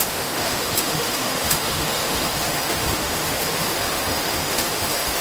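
A knife working a piece of wood by hand: a few sharp, isolated clicks and taps over a steady faint hiss, with a thin high steady tone in the background.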